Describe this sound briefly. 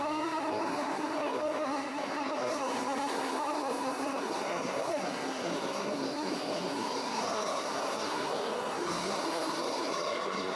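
Radio-controlled model excavators at work: a steady whine of their electric motors and hydraulic pumps, several tones that shift slightly in pitch as the arms and tracks move.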